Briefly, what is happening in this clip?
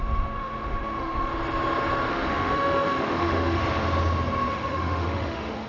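Diesel freight locomotive passing at the head of a long train of hopper wagons.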